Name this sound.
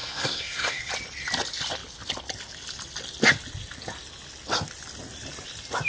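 dog drinking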